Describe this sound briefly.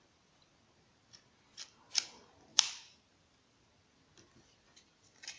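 Hard plastic clicks and rubs from a Narex EBU 125-6 angle grinder and its clip-on orange vent filter being handled and fitted. Irregular sharp clicks.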